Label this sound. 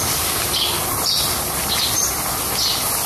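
bird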